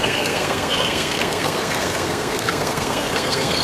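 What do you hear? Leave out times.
Steady rush of flowing water, like a stream, with short faint chirps now and then.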